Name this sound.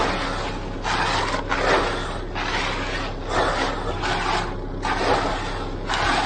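concrete screeding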